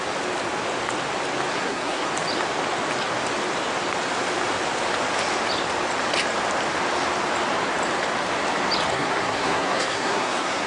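Steady outdoor ambient hiss of a city park while walking, with a few faint short bird chirps and some sharp clicks.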